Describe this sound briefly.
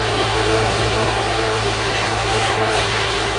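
Gas torch flame hissing steadily against a toothpaste tube.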